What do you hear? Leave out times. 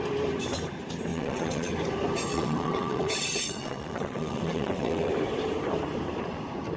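CrossCountry Class 221 Voyager diesel-electric multiple unit passing through, its underfloor diesel engines running over a steady roar of wheels on rail.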